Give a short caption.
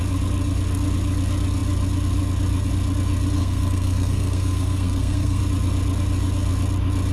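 Steady low mechanical hum.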